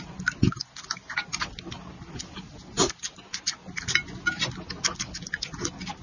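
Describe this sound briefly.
Close-miked eating sounds: wet chewing, lip smacks and slurps of spicy chili-oil broth taken from a spoon, making many irregular clicking mouth noises.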